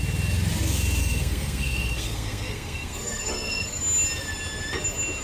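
Warning beeper on the heavy-haul truck carrying the train car, sounding a steady series of beeps about once every 0.8 seconds over the low rumble of its diesel engine.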